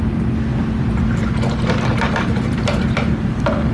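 A handful of light clicks and taps as painting tools are handled at a table, bunched in the middle few seconds, over a steady low hum.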